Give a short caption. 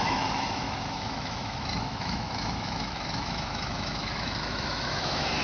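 Scania 124 420 truck with open sidepipe exhaust and its straight-six diesel driving off with a loaded-down tipper trailer.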